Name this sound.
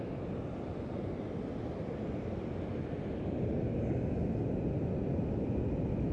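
surf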